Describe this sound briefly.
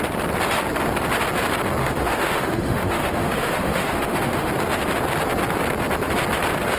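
Loud, steady rush of wind over a GoPro camera mounted on a Hobbyking Bixler RC model plane in flight.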